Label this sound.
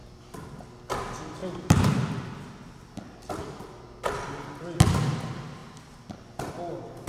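basketball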